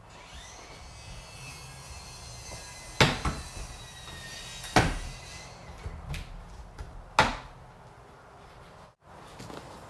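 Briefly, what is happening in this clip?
Plastic retaining tabs of a Subaru WRX bumper's fog-light bezel snapping loose as the bezel is worked out of the bumper by hand.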